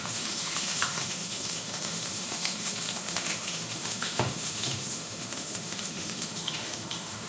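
Batter-coated potato chips deep-frying in hot oil in a wok: a steady sizzling hiss with fine crackle, the chips partway done and starting to brown. A slotted metal spatula stirs them, giving a few light taps against the pan.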